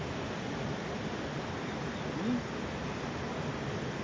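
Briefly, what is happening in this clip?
Steady rush of river water, an even noise with no breaks.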